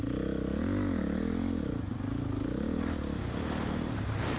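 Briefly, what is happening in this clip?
Dirt bike engine revving hard, its pitch rising and falling over and over as the rider accelerates, shifts and backs off around a motocross track.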